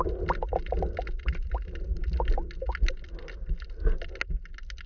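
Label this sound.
underwater ambience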